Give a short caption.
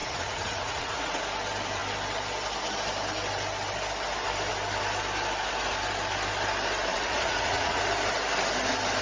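Automatic flip-top cap closing machine and its caps' bowl feeder running: a steady mechanical clatter and hiss over a low hum.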